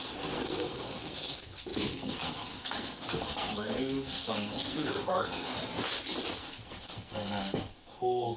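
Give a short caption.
A large cardboard box being handled and cut open.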